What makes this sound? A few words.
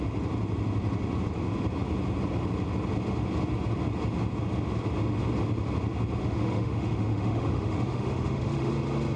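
race car engine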